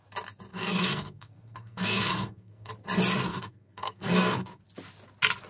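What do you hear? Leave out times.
A blade drawn through a stiff white sheet along a metal ruler.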